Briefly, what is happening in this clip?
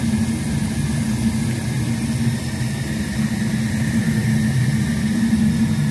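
A steady low mechanical hum with an even rushing noise over it.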